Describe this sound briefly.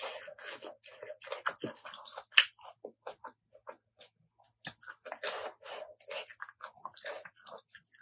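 Close-miked chewing of spicy Thai apple snail salad.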